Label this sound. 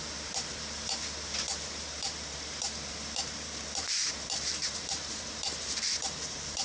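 metronome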